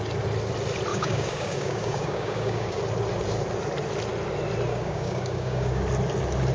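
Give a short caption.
Wind blowing over the microphone on open water, a steady rushing noise with water lapping around the kayak.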